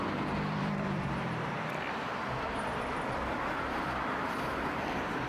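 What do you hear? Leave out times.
Road traffic noise.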